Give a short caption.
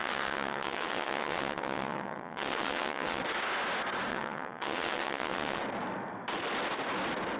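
Springfield XD-9 9mm pistol fired at a slow, steady pace in an indoor range.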